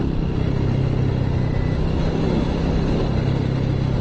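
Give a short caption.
Royal Enfield Meteor 350's single-cylinder engine running steadily while the motorcycle cruises along the road.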